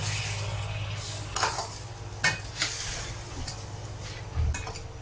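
Metal spoon stirring chicken pieces in a stainless steel frying pan over a gas burner, the meat sizzling, with a few sharp clinks of the spoon against the pan.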